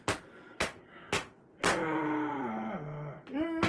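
Two hardcover picture books smacked together, four sharp slaps about half a second apart. A man's drawn-out voice sliding down in pitch follows, then a short rising voice and one more slap near the end.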